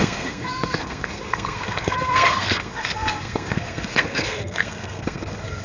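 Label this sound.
tennis ball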